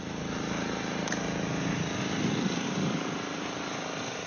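Steady outdoor urban background noise with an engine-like rumble, as of nearby traffic.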